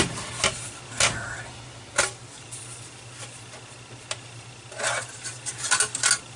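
Scattered sharp clicks and knocks of a CD-ROM drive being handled: a screwdriver put down, the drive turned over and its sheet-metal top cover worked loose and lifted off. A quick cluster of metal clicks comes near the end.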